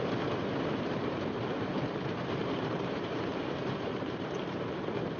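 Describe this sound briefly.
Heavy rain drumming steadily on the roof and windows of a vehicle, heard from inside the cabin.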